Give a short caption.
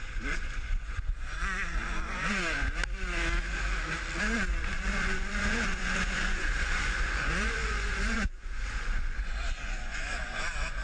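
Husqvarna TC125 single-cylinder two-stroke motocross engine heard from onboard at race pace, revving up and down over and over as the throttle is worked.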